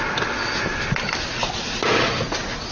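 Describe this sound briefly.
Sharp knocks and clicks under a car as body-mount bushings and their hardware are worked by hand while the body is jacked off the frame.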